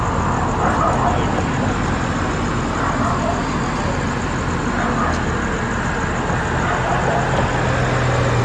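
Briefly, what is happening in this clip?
Steady street traffic noise: idling vehicles with a constant low hum and cars driving past, with faint distant voices.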